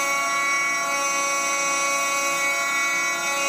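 CNC mill spindle running at speed as it face-mills the machine table flat under flood coolant, giving a loud, steady, high-pitched whine of several tones over a light hiss.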